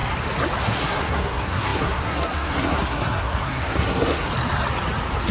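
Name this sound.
waves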